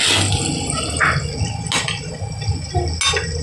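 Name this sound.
spatula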